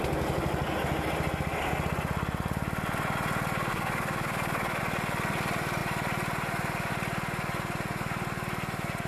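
Xingtai 120 compact tractor's single-cylinder diesel running with a fast, even chugging while driving a belt-driven rotary mower through grass. The engine note shifts about one and a half seconds in, then holds steady.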